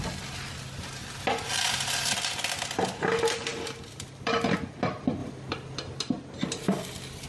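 An apple omelette sizzling as it fries in a pan, with clinks and knocks of a glass lid against the pan as the omelette is turned out onto the lid and slid back in; the loudest knocks come near the end.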